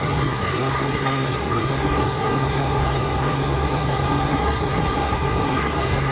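RK25 compact tractor's engine running at a steady speed while driving, with a steady whine over the engine note.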